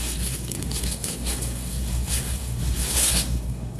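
Thin disposable plastic glove crinkling and rustling as it is handled, in irregular crackles with a louder rustle a little after three seconds.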